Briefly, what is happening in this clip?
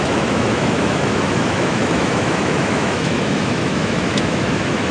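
Sea surf and wind on a beach: a steady rushing noise whose tone shifts abruptly at several cuts.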